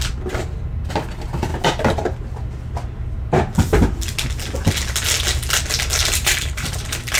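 A few sharp knocks as a trading-card box and its packs are handled on a table, then a shiny foil card pack crinkling and tearing as it is ripped open by hand from about halfway through.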